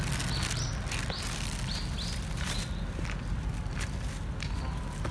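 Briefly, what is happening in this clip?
Footsteps of someone walking outdoors over a steady low rumble.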